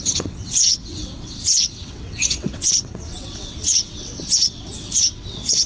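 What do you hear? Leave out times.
House sparrows chirping.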